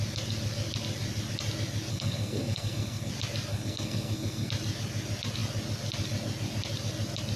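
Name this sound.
phone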